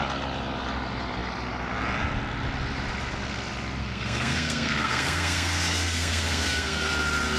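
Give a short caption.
Simonini Victor 100 hp engine and propeller of an AM-FIB amphibious flex-wing trike in flight, running steadily with its pitch sweeping down and up several times as the craft banks and passes by.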